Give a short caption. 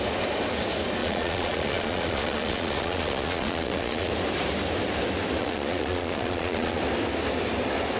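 Freight train of tank wagons rolling past, a steady rumble of wheels on the rails.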